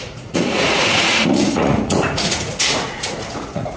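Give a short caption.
Irregular sharp knocks and bangs of drywall work, tools and boards striking.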